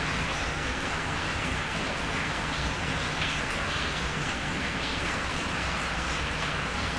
Sound effects > Natural elements and explosions
250723 234255 PH Heavy to medium rain on small backyard and metallic roof
Heavy to medium rain on small backyard and metallic roof. Recorded in July 2025 with a Zoom H6essential (built-in XY microphones). Fade in/out applied in Audacity.
cement, drops